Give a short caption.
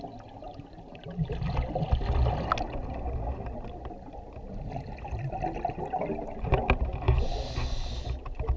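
Scuba breathing through a regulator, heard underwater.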